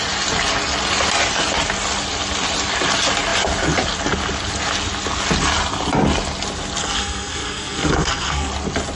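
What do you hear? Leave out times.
Mixed vegetables (cauliflower, potatoes and spinach in masala) cooking in a pan with a steady low sizzle.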